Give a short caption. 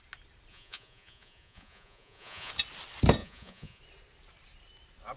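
Hammer blows on a metal bar worked into wooden trim.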